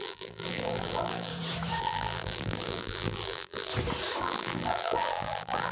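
Uneven scratchy rubbing noise with several brief drop-outs, over a faint low hum.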